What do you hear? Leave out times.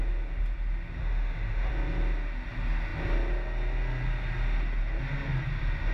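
Mazda MX-5 NB's 1.6-litre four-cylinder engine driven hard on an autoslalom run: the revs climb and fall again and again as the car accelerates, lifts off and changes gear between cones.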